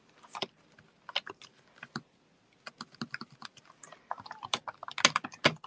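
Typing on a computer keyboard: irregular keystrokes, sparse at first, with a quick run of them near the end.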